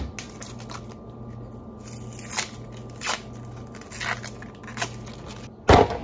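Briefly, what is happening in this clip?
Salad-making sounds at a kitchen counter.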